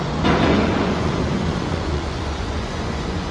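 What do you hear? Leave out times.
Steady outdoor rumble of street traffic noise on a handheld camera's microphone.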